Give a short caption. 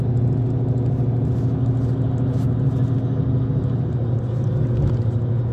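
Steady low drone of a vehicle's engine and running noise heard from inside the moving vehicle, its pitch shifting slightly a couple of times.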